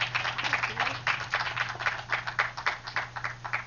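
Audience applause, many hands clapping, thinning out and stopping near the end. A low steady hum runs underneath and cuts off with it.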